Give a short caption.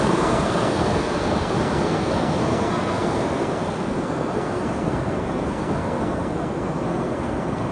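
Ocean surf washing in over rocks.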